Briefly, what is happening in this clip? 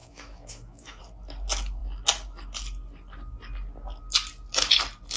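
Close-up chewing and crunching of fried tilapia with rice eaten by hand: a steady run of short, sharp crunches and wet mouth clicks.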